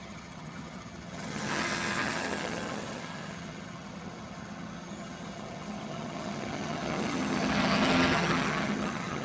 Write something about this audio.
20211010 PlaçaCentreCivicCarrer Humans Traffic Noisy Annoying
Urban Ambience Recording at the square in front of the Baró de Viver Centre Cívic, by Caracas Street, Barcelona, October 2021. Using a Zoom H-1 Recorder.
Annoying, Humans, Noisy, Traffic